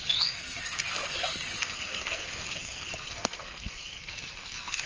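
Shallow pond water trickling and splashing as a person wades and works among water hyacinth, with many small scattered clicks and ticks.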